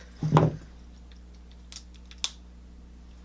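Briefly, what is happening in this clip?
Close-miked eating sounds: a cooked shellfish shell being snipped with kitchen shears and picked apart by hand to get the meat out, with chewing.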